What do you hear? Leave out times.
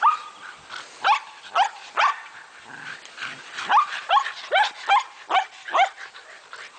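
Shetland sheepdogs barking during play.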